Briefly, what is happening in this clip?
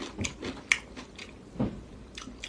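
A person biting and chewing raw cucumber: irregular crisp crunches.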